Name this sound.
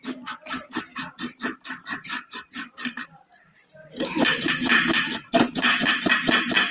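carrot grating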